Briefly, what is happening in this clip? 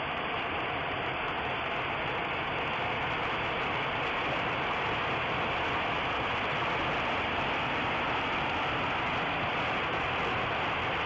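Heavy hailstorm: hail and rain pelting the roofs and ground in a steady, loud, unbroken din.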